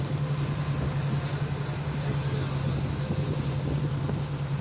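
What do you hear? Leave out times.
Boat's engine running with a steady low drone, under the rush and splash of water churned along the hull.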